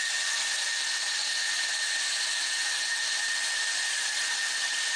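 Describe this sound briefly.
Band saw machine running and cutting: a steady hiss with a thin, steady high whine, unchanging throughout.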